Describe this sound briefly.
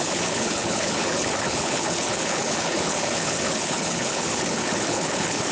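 Heavy rain falling, a loud, dense, unbroken hiss that holds steady throughout.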